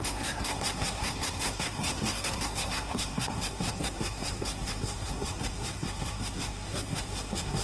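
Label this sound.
pastel pencil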